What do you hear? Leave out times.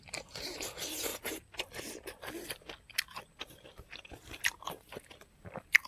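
A man chewing and crunching mouthfuls of food close to a clip-on microphone, starting with raw green leaves: a dense run of small wet clicks and crunches.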